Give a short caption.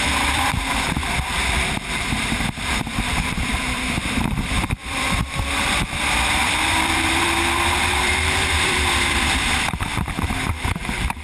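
Racing motorcycle's engine running hard at race speed, its pitch climbing again and again and broken by short dips, with heavy wind rushing over the bike-mounted camera.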